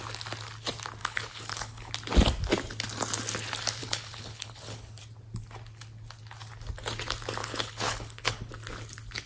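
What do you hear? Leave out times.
Hands squishing, stretching and pressing a large mass of sticky slime mixed with foam beads.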